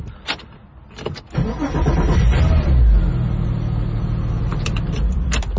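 Porsche Cayman 987's flat-six engine started with a newly made aftermarket key: a few clicks, then it cranks and catches about two seconds in, flares briefly and settles into a steady idle.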